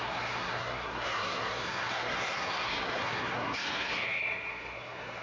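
Ice hockey game on the rink: skate blades scraping the ice and sticks and puck clacking, a handful of sudden sharp strokes over a steady rink noise. A short high steady tone sounds just past the middle.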